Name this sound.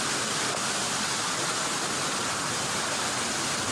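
waterfall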